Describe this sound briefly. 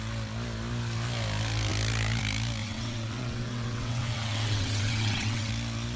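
ATV engine running at a steady, even pitch, with a hiss that swells and fades over it.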